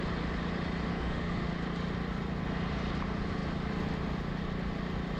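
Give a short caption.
Steady low hum of a running vehicle engine under even road noise while riding along.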